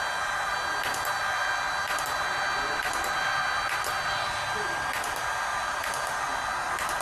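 Braun Silk-expert Pro 5 IPL hair-removal device firing single flash pulses, a sharp double click about once a second. Under the clicks its internal cooling fan runs with a steady whir and a thin high whine.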